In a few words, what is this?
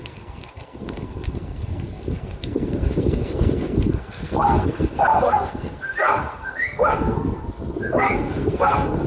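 dog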